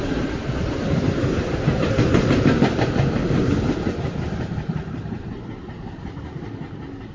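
A train running past on the railway line, its wheels clattering rapidly over the rail joints loudest about one and a half to two and a half seconds in, then the rumble fading away as it leaves.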